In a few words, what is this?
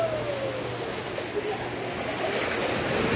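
ocean waves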